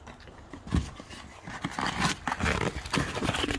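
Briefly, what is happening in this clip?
Clatter of things being handled and moved.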